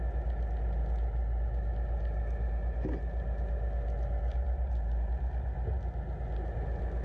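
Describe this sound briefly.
Muffled underwater rumble of water rushing past a towed camera.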